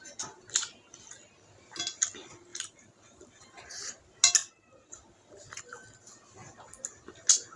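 Close-up sounds of someone eating rice and curry by hand: wet chewing and lip smacks, with irregular sharp clicks as fingers mix the rice on the plate and carry it to the mouth.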